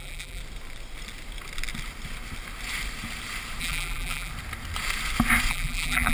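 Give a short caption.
Skis running on snow: a steady hiss that grows louder as the skier gets moving and picks up speed.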